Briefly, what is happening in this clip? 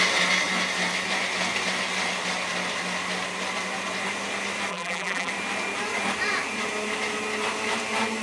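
Countertop blender running steadily, grinding graham crackers into crumbs, with a steady motor hum under the grinding.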